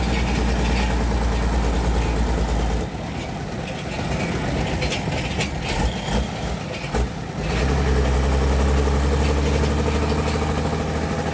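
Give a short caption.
The engine of a homemade wood-hauling truck runs steadily at a low, even pitch.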